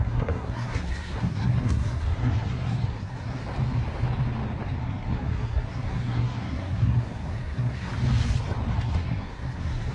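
Strong wind buffeting the microphone aboard a fishing boat at sea in rough weather, a steady low rumble over the boat's own noise and the waves.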